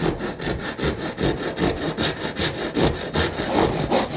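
Fine-toothed pull saw cutting a notch into a PVC trim board by hand, in quick, even strokes of about five a second.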